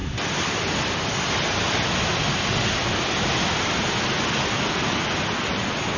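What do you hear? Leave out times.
Surf washing over a rock shelf, a steady rushing hiss of breaking water.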